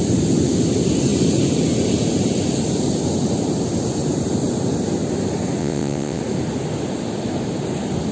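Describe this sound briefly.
Stormy Black Sea surf.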